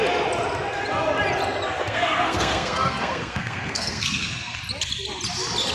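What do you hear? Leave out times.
Basketball game sounds on a gym court: the ball bouncing on the hardwood and sneakers squeaking.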